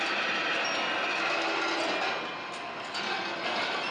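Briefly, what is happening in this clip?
Rolling ball machine running: balls clatter and click along its metal wire tracks and through its mechanisms in a dense, continuous rattle, with short ringing pings now and then.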